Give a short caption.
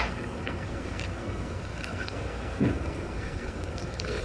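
Eating chicken wings: chewing and biting, with short sharp smacks and clicks scattered throughout as the meat is pulled from the bone.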